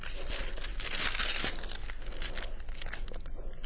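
Paper pages rustling and crinkling close to a clip-on microphone as a Bible is leafed through to find a verse, a continuous rustle with many small crackles.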